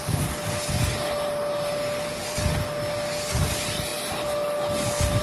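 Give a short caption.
Kärcher carpet-cleaning machine running with a steady motor whine and hiss of suction, over uneven low pulses.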